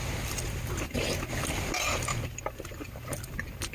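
Plastic cutlery clicking and scraping against a takeout food container during eating, quiet, with one sharper click about two seconds in.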